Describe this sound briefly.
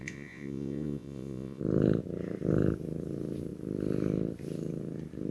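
A kitten purring close up.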